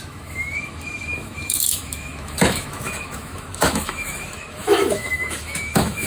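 Plastic packing straps on a cardboard carton snapping as they are cut with a utility knife: three or four sharp snaps a second or so apart, with a short rustle of the straps before them.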